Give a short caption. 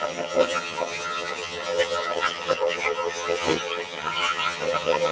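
A small, shallow woodland stream running and splashing over stones in a steady rush.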